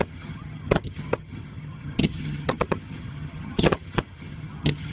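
Fireworks display: aerial shells bursting with about a dozen sharp bangs at irregular intervals, over a steady hiss.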